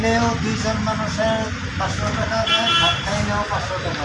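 People talking in conversation, over a steady low rumble of vehicle traffic.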